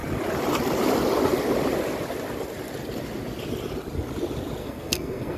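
Sea waves washing and splashing against breakwater rocks, with wind buffeting the microphone. A single sharp click sounds about four and a half seconds in.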